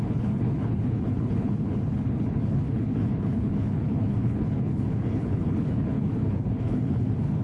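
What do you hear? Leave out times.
Steady cabin noise inside an Airbus A350-900 on final approach: a low rumble of its Rolls-Royce Trent XWB engines and the airflow over the airframe.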